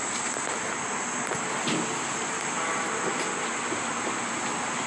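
Steady high chirring of crickets in the background, with a few faint clicks.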